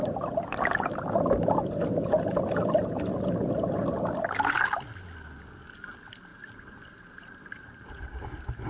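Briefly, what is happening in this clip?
Water rushing and gurgling past a submerged camera beside a pedal boat's hull, heard muffled and dense as underwater.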